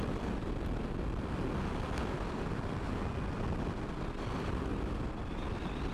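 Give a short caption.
Wind rushing over the microphone with road and engine noise from a BMW S1000RR sportbike's inline-four cruising at freeway speed, steady throughout.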